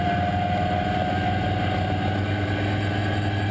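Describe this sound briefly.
Late model stock race car's V8 engine running hard at racing speed, heard on board. The pitch is fairly steady, dipping and rising a little.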